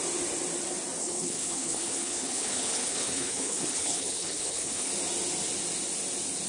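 Steady, loud hiss of a fire hose spraying water onto the fire, with a faint low hum underneath.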